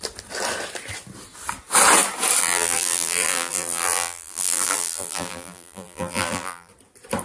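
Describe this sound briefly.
Small cardboard chunks being shaken out of a cardboard box and scattering across a tile floor.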